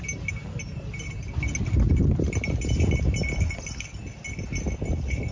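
Dairy cattle lowing in a pen, with a deep moo swelling about one and a half seconds in.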